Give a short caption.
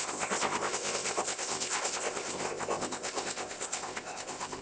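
A wooden hand churner spun fast back and forth between the palms in a steel mug of water and ice, making a steady rapid rubbing rattle.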